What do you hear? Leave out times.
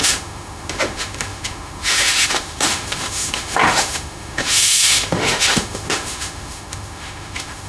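Paper handling on a wooden desk: stacks of folded card and paper are shuffled, slid and tapped down, in scattered rustles, short swishes and light knocks.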